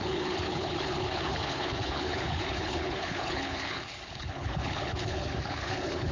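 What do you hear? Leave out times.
Wind buffeting the microphone over a faint steady motor hum from a small remote-controlled boat running out across the water, towing a fishing net.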